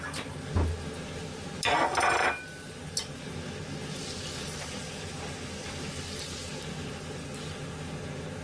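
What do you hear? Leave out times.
Metal ladle and utensils knocking and scraping in an aluminium saucepan of miso soup as it is stirred, in several short clattering bursts.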